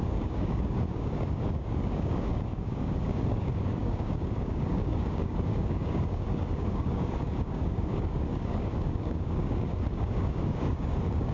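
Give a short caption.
Bass boat running at speed under its 150 hp outboard motor, heard mostly as a steady rush of wind buffeting the microphone, with water noise off the hull.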